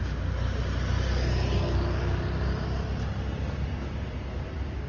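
Low rumble of a passing motor vehicle, swelling and fading between about one and three seconds in.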